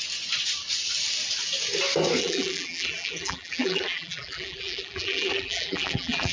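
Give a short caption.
Idli batter sizzling in the cups of a gunta punugulu (paniyaram) pan.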